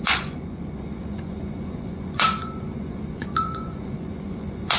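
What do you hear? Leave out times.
Apple AirPods Pro (2nd generation) charging case lid being flipped open and snapped shut again and again.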